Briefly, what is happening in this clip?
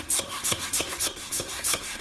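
Hand air pump worked in repeated strokes to inflate an exercise ball, each stroke a short rush of air.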